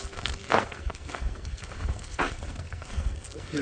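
Footsteps on a dry dirt footpath, a few scattered steps over a steady low rumble.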